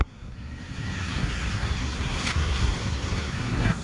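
Steady rushing noise of wind and water on the microphone. It drops away sharply just after the start and builds back up.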